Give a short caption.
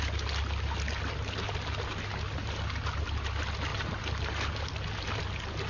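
Water splashing and pouring steadily at the surface, churned white against the floating cradle, over a steady low rumble.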